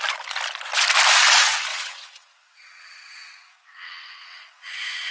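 The anime episode's soundtrack played back thin and quiet, with all the low end cut away. A rushing noise swells and then cuts off abruptly about two seconds in, followed by faint, high steady tones in short patches.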